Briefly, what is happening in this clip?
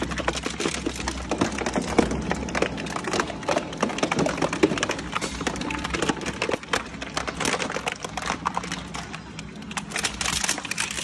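Industrial twin-shaft shredder crunching through material. Loud, continuous cracking and splintering as a wooden plank is torn apart.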